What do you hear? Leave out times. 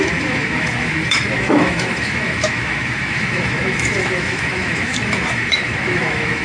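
Metal fork clinking and scraping against a ceramic plate while eating noodles. A few sharp clinks stand out over a steady low room hum.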